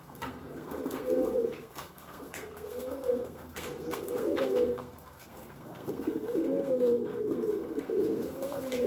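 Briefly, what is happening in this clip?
Domestic pigeons cooing, many overlapping coos following one another almost without a break. Scattered light clicks of beaks pecking feed from a tray run through it.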